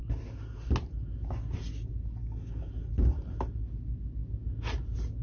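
Handling noise from a Realistic CTR-48 plastic cassette recorder turned over in the hands: a few scattered clicks and knocks, the loudest about three seconds in, and another pair near the end as fingers press its piano-key transport buttons.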